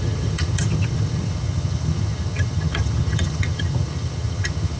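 A handful of faint, sharp metallic clicks from a lock pick and tension wrench working the pins inside a four-pin custom padlock, scattered irregularly, over a steady low hum.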